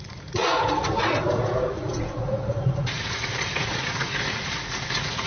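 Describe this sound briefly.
Steel slotted spoon clinking and scraping against a steel kadai, with oil sizzling steadily through the later part as shredded chicken fries.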